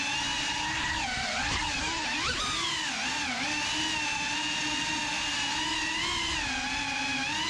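Small FPV drone's brushless motors and propellers whining steadily, the pitch dipping and rising with throttle changes about one to four seconds in.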